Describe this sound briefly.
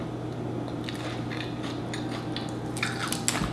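Close eating sounds of a person biting into and chewing sauced fried chicken wings, with scattered wet mouth clicks and smacks. A steady low hum runs underneath.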